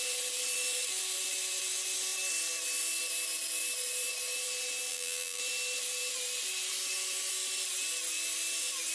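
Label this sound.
angle grinder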